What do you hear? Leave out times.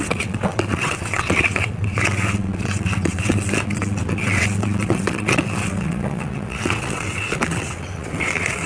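Silicone spatula stirring and scraping a thick toothpaste-and-powder paste around a plastic bowl: continuous crackly scraping and squishing with many small clicks, over a steady low hum.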